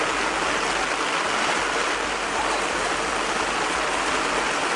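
Heavy rain pouring onto a street and wet road: a loud, steady hiss.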